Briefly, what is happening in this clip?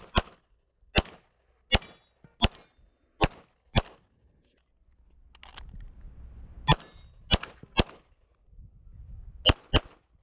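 CZ SP-01 Shadow 9mm pistol firing a practical-shooting course of fire, about thirty shots, mostly in quick pairs.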